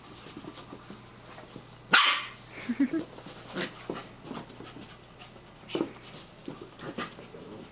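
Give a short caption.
Two puppies playing.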